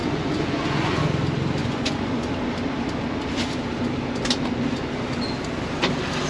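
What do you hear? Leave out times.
A bus engine running, heard from inside the bus, with a few scattered light clicks and knocks.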